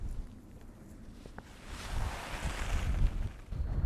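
Wind buffeting the microphone with a low rumble, and a louder rush of wind for about a second and a half in the middle.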